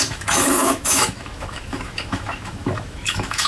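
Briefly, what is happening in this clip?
Close-miked eating sounds of a person chewing soft, fatty red-braised pork belly: many wet mouth clicks and lip smacks, with a few louder, longer wet bursts.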